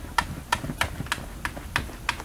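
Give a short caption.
Cat pawing and clawing at a box with a plastic lid.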